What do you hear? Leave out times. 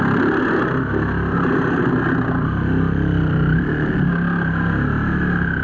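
Cordless reciprocating saw cutting through a car's windshield and roof pillars, over a small engine running steadily throughout.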